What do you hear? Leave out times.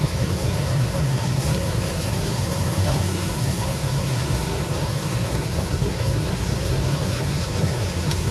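Shallots and chillies frying in oil in a pan, sizzling steadily as a wooden spatula stirs them, over a steady low hum.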